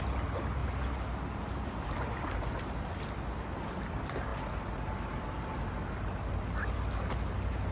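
Steady rush of a muddy river flowing past a pebble bank, over a low, even rumble.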